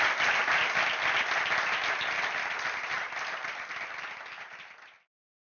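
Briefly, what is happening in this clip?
An audience applauding steadily, many hands clapping together.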